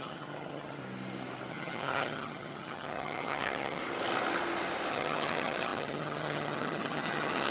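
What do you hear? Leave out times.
Mi-8/Mi-17-family military transport helicopter flying overhead, its rotor and turbine noise growing louder as it comes closer.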